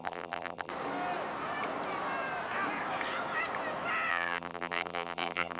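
Several people shouting and calling out over one another, short yells that rise and fall in pitch, with a few sharp knocks early on.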